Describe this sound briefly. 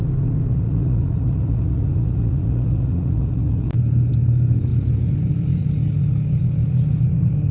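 Tour bus engine and road noise heard from inside the cabin: a steady low rumble on a climbing mountain road.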